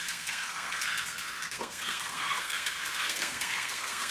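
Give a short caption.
Tyco HO-scale slot cars running around a plastic slot track, a continuous rattling, clicking clatter of the cars on the track sections.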